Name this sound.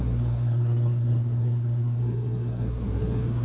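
aircraft engine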